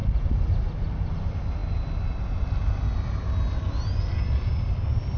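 Wind buffeting the microphone, with the thin, high whine of a small radio-controlled airplane's motor overhead, rising in pitch about four seconds in as the throttle comes up.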